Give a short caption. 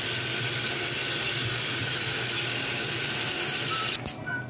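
Tap water running hard into a stainless steel sink, splashing onto boiled pork and chicken feet being washed in a plastic tray.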